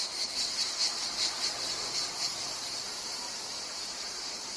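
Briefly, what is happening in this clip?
Cicadas singing: a loud, high buzz that pulses rapidly and evenly.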